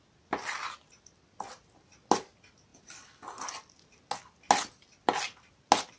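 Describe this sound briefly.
Metal spoon stirring stiff curd-cheese and flour dough in an enamel bowl.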